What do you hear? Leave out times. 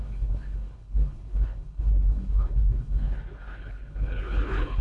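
Hands working a head massage on a person's scalp and face.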